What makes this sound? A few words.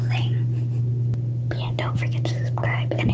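water pouring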